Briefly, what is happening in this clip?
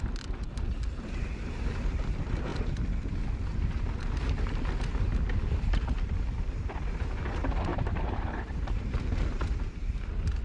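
Wind buffeting the microphone of an action camera on a mountain bike riding fast down dirt singletrack, a steady low rumble with many sharp clicks and rattles from the bike and tyres over rough ground.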